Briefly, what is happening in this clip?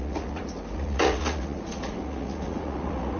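Scattered knocks and clicks of plastic toy hairdressing-set pieces being handled and set down on a table.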